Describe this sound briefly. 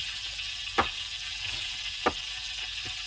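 Iron wok heating over an open wood fire: a steady frying sizzle.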